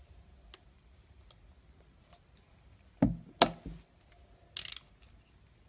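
A snap-off utility knife blade working a bar of soap: faint scattered ticks, then a couple of knocks and a sharp click about three seconds in, and a short scrape of the blade on the soap about a second later.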